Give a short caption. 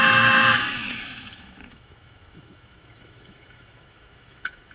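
Underwater scooter (diver propulsion vehicle) motor running with a steady whine of several fixed tones.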